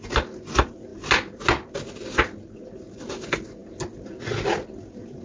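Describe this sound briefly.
Kitchen knife slicing through half an apple onto a wooden cutting board.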